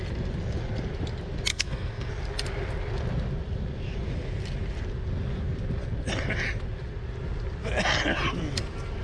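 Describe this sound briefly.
Steady low rumble of wind and road noise on the microphone of a moving e-bike.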